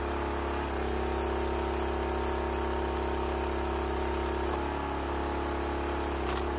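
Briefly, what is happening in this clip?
Small gas engine on a 22-ton log splitter running steadily.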